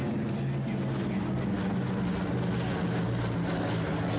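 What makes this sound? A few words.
airplane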